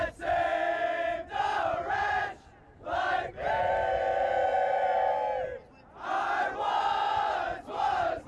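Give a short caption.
A huddle of young men loudly singing a team chant together, in phrases broken by short pauses.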